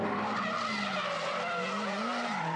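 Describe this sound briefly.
Drift cars sliding sideways through a corner, their engines revving up and down over and over while the tyres squeal and skid.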